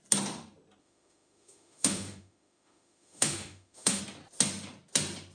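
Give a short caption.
A hammer strikes a steel hex key gripped in a small drill's chuck, about a dozen sharp metal blows.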